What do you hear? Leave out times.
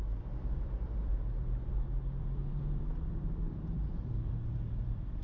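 Car driving in city traffic: steady low road and engine noise.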